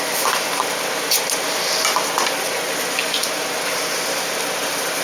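A few soft clicks and light rustles of black tape being handled and pressed onto the wing, over a steady background hiss.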